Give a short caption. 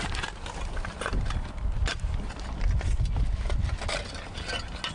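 Logs and timber being pulled off a woodpile by hand: wood knocking and scraping, with many sharp cracks and snaps, over a steady low rumble on the microphone.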